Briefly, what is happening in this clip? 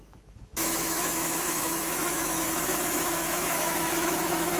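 KP Forsttechnik PT-130 band sawmill cutting through a log: a loud, steady whine over a dense hiss of blade and sawdust.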